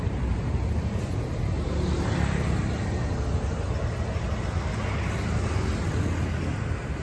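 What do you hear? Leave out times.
Scania K410iB double-decker bus's diesel engine running close by, a steady low rumble, mixed with street traffic and passing motorcycles.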